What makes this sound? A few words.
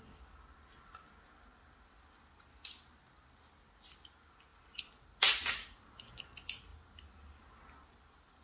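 screwdriver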